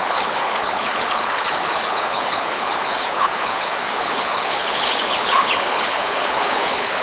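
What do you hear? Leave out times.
Birds chirping over a steady outdoor hiss.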